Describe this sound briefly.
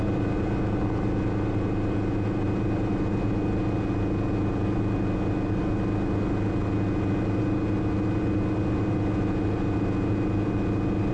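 Cockpit noise of a Schweizer 300C (Hughes 269C) piston helicopter in flight. Its four-cylinder Lycoming engine and rotors make a steady, loud drone, with a thin steady whine above it.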